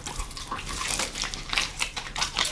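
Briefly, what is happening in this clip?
A German Shepherd mix chewing raw monkfish: wet, sticky smacking and mouth clicks in quick, uneven bites.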